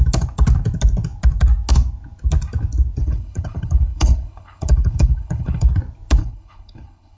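Typing on a computer keyboard: a quick, uneven run of keystrokes for about seven seconds, ending with a single louder stroke before the typing stops.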